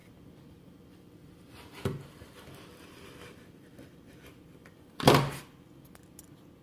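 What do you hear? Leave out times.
Rotary cutter rolling along an acrylic ruler and slicing through sticky board on a cutting mat, a faint scraping with a few taps and knocks of the ruler and tool.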